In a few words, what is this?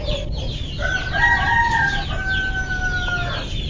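rooster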